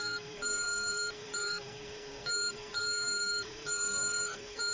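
Morse code keyed as a single steady beeping tone: seven beeps in two groups, short-long-short and then short-long-long-short, the letters R and P. A faint steady hum sits underneath.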